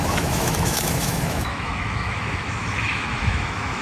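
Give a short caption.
Outdoor cooking: ramen boiling in a steel pot on a portable butane camp stove, over a steady low rumble, with a few sharp clicks of utensils on the pot.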